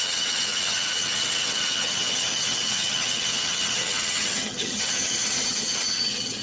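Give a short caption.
Bandsaw cutting through a wooden block: a steady rasping saw-cut over the motor's hum.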